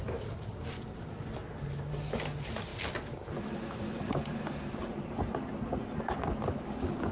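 Paper gift bag being handled on a countertop: paper rustling with a run of sharp taps and clicks, the loudest about four seconds in and again about six seconds in, over a low steady hum.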